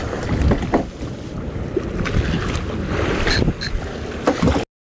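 Wind buffeting the microphone over the wash of water around a small boat, with scattered knocks. The sound cuts off suddenly near the end.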